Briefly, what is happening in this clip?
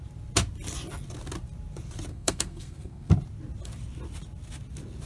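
Wooden embroidery hoop being pressed down over cross-stitch cloth and the inner hoop by hand: scattered small clicks and taps of wood and fingers, a dozen or so spread irregularly, with faint rubbing of the fabric between them.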